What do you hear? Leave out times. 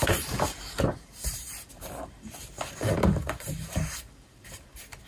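Pages of a hardcover book being turned and handled: paper rustling and brushing in a few short bursts.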